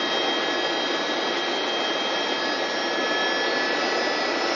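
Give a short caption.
Helicopter engine and rotor noise heard inside the cabin: a loud, steady drone with a constant whine.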